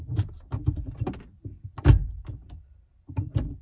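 Manual gearshift of a 1999–2000 Honda Civic Si (EM1), a newly fitted shifter with the console removed, being worked through the gears by hand. The lever and linkage make a series of clicks and clunks, the loudest about two seconds in.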